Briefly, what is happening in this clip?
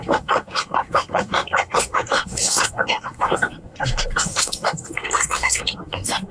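Close-miked chewing of hand-fed mouthfuls of rice with spicy tomato fish paste curry: rapid, wet mouth clicks and smacks that come in quick runs.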